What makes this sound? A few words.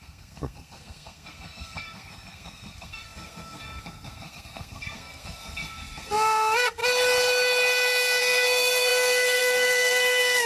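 steam locomotive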